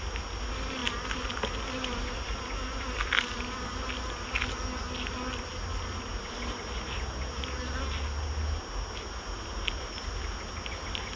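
Honeybees buzzing around an open hive, with one bee's hum holding close by for several seconds. A low rumble runs underneath, and there are scattered light clicks as the wooden frames are handled.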